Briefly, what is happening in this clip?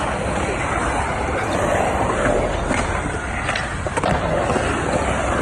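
Skateboard wheels rolling and carving around a concrete bowl, a steady rumble broken by sharp clacks of the board.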